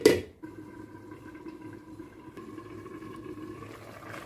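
A short knock of the glass pot lid about a quarter second in, then the steady bubbling of chicken stock in the pot of rice as it starts to boil.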